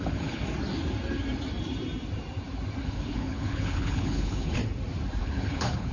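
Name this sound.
freight train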